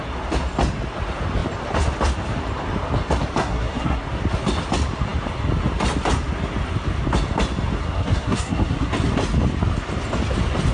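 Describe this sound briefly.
Railway carriage running along the track: a steady rumble with sharp wheel clicks over the rail joints, heard from the open carriage window.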